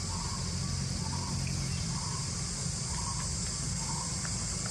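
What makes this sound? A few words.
insects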